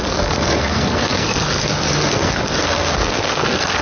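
Small clear plastic bag of cooked rice crinkling as it is folded over by hand.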